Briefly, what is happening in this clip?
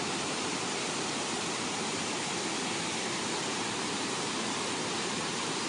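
Waterfall pouring steadily over rock into a pool, a constant rush of falling water.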